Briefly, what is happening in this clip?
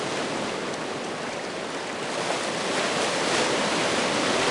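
Small sea waves washing in over a rounded-cobble beach, the noise of the surf rising and falling in slow swells.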